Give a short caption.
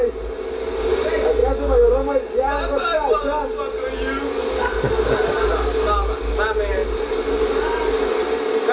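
Indistinct voices talking over a steady hum and low rumble of factory machinery.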